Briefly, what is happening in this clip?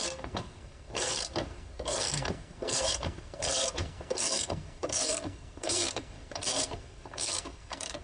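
Hand socket ratchet tightening the clamp bolts of a skid plate, a burst of ratcheting clicks on each swing.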